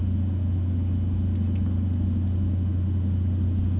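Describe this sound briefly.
Steady low background hum of room tone.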